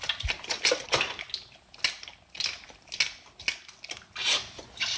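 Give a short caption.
Soap-lathered hands rubbing, wringing and squeezing together.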